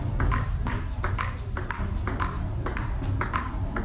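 Table tennis rally: the celluloid ball clicks sharply off the paddles and the table, a few hits a second in an even back-and-forth rhythm, over a steady low rumble.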